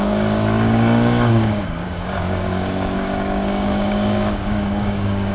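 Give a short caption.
Honda Super Cub C125's air-cooled single-cylinder engine on the move.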